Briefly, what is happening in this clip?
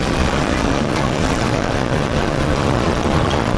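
Urban street ambience: a steady rumble of road traffic.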